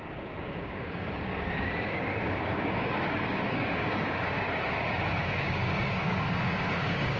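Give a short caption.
Boeing 767 jet engines growing louder as the big twin-jet comes in along the runway, a steady high whine over the rush that drops in pitch as it goes past.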